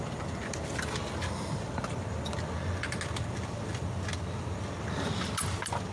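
Sparse small clicks and crunches from a raccoon eating dry pet food. A few sharp, louder clicks come close together near the end.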